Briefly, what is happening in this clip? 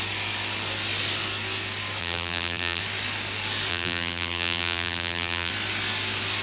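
Mechanical sheep-shearing handpieces running steadily, their cutters buzzing through fleece over a constant low hum from the shearing plant.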